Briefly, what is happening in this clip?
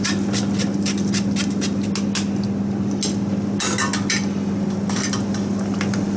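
Utensil clinking and tapping against a metal mesh strainer and an aluminum pot as white miso is pressed through into simmering broth.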